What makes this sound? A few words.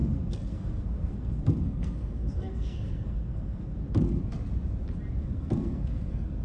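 lacrosse ball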